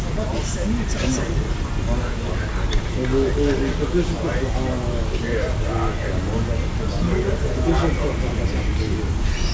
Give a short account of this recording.
Berlin Buch, Am Sandhaus, edge of the road, night ambience, men talking on a balcony, someone dumps waste, crickets, it's warm and humid, (Sony PCM D50, Primo EM172)